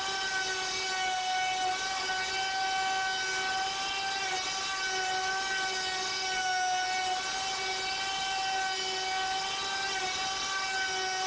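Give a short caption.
Router spindle of a benchtop CNC router running at high speed with a steady whine while its straight bit mills a shallow pocket into a wooden board.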